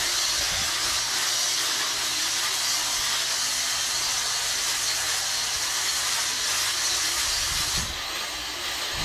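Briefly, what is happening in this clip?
A few scattered short noises.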